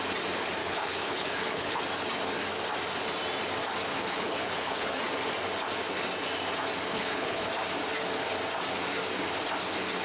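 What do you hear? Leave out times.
Envelope-making machine, Model 820, running steadily while it produces envelopes: a loud, continuous, even mechanical noise that does not change.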